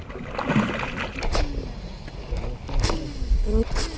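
Water splashing as a released largemouth bass drops back into the lake, followed by several short, sharp splashes or knocks.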